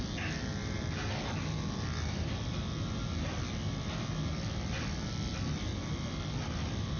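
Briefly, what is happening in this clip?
Electric dog grooming clippers running with a steady buzz, with a few short clicks over it.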